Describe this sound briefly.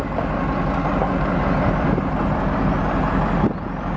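Detroit 8.2L V8 diesel of a GMC Topkick bucket truck running as the truck is driven.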